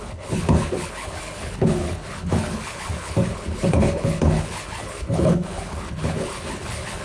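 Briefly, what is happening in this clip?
Continuous scrubbing against a hard surface, broken by light knocks and clatter.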